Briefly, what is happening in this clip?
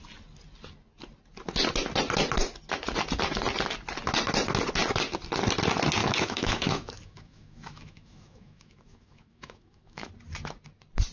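Candy packaging handled close to the microphone.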